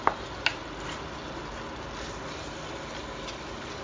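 Wooden spoon knocking twice against a plate and pan in the first second, then faint scraping as chopped tomatoes are pushed off the plate into a pan of cooked mutton, over a steady low sizzle of the pan on the gas burner.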